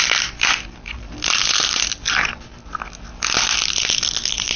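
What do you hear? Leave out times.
Hardened modelling clay of a fake avocado cracking and crunching as hands squeeze and tear it apart.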